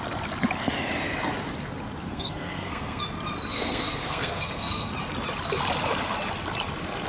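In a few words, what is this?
water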